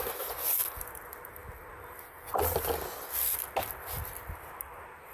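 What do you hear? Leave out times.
Thin clear plastic bottle covers being handled and lifted over plastic pots: irregular crinkles of the plastic and light knocks.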